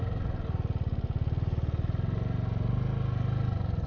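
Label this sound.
motorcycle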